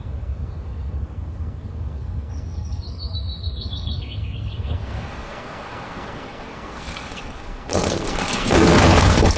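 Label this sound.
eating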